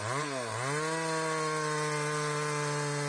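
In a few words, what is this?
chainsaw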